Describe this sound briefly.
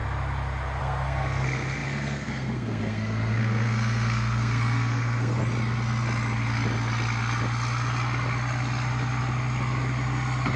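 Amphibious Combat Vehicle's diesel engine running with a steady deep hum.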